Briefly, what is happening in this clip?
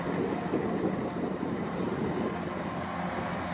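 Crawler rice combine harvester running under load as it cuts standing rice: a steady, loud engine and machinery noise.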